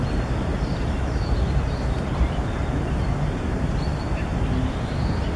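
Steady low rumble with faint, short, high bird calls every second or so.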